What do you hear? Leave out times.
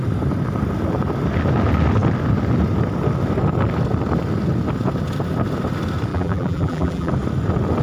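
Wind rushing over the microphone of a camera on a moving motorcycle, with the bike running underneath.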